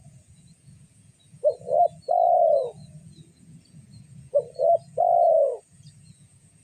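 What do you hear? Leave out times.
Spotted dove cooing.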